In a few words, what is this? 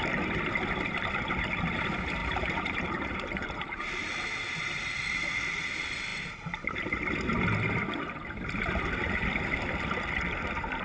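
scuba regulator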